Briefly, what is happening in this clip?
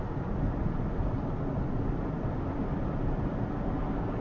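Hyundai Tucson JM's 2.0-litre petrol inline-four engine heard from inside the cabin while driving, with steady low tyre and road rumble.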